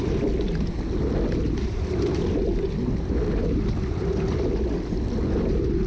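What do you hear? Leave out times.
Wind buffeting the microphone of an action camera on a rowing shell's bow, over water rushing along the hull. The sound swells and eases in a regular rhythm with the rowing strokes.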